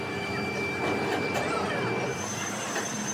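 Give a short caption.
Steady workshop machinery noise with thin whining tones, and a few sharp metallic clinks from a heavy steel beam and its lifting chains as it is moved.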